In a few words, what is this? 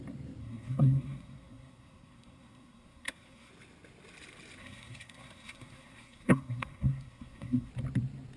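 boat deck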